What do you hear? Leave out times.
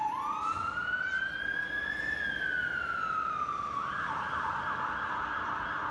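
A fire engine's diesel engine running.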